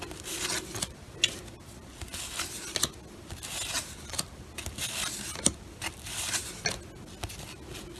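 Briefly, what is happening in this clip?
Cardboard basketball cards sliding against each other as they are flipped one by one from a hand-held stack: faint, irregular swishes of card on card with light clicks.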